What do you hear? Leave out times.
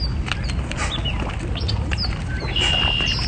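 Small birds chirping.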